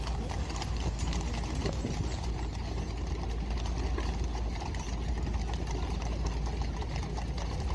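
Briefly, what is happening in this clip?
Busy street ambience: indistinct chatter of passers-by, some in foreign languages, over a steady low rumble, with many small knocks throughout.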